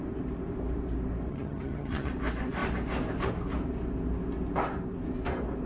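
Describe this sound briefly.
Serrated knife sawing through tough artichoke leaves and stem, with repeated sharp knocks of the blade on the cutting board, over a steady low hum.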